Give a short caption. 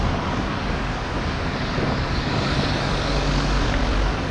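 Street traffic with wind buffeting the microphone.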